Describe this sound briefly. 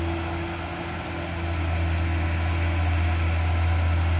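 Heavy diesel truck engine labouring up a steep grade in low gear.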